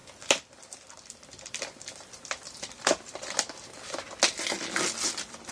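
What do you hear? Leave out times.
A cardboard blind box being opened by hand, and the crinkly foil bag inside crumpled and torn to get a small vinyl figure out: an irregular run of crinkles and sharp packaging clicks.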